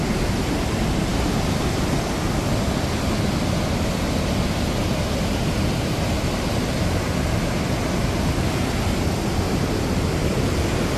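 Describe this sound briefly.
Steady rushing of a large waterfall and the rapids below it, with swollen, muddy floodwater pouring through a rock gorge.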